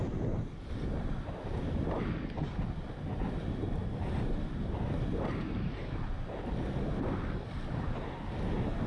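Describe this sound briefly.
Heavy wind noise buffeting an action camera's microphone as it moves with an inline skater at about 30 km/h, a fluctuating low rumble with no steady tone.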